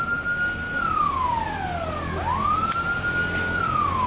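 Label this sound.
level-crossing siren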